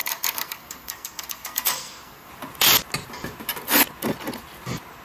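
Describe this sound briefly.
Cordless drill with a step bit drilling holes through a thin sheet-metal plate. The drill runs in three spells.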